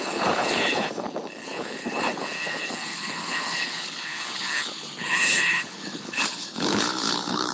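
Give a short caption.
Small dirt bike's engine revving up and falling back as it rides, its pitch rising and dropping.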